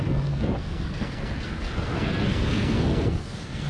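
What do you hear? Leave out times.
Wind buffeting the microphone over water rushing and splashing past the hulls of a small beach catamaran under sail, with a steady low hum that comes and goes.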